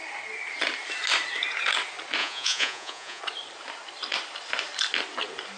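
A mouthful of roasted peanuts being chewed: a run of irregular sharp crunches, the loudest about a second in and again near the end.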